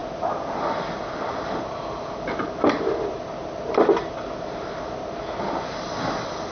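A person shifting about on a bed: soft rustles of bedding over a faint steady hum, with two brief sharp clicks a little over a second apart midway.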